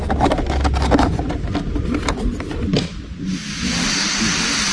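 Clicks and rattles of camping gear being handled, then about three and a half seconds in a steady hiss starts: gas flowing from a camping stove burner just before it is lit to boil the kettle.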